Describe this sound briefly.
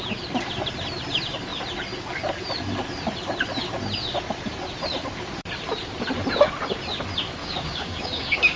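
Chickens clucking, with many short, high, falling peeps throughout. A few sharp knocks.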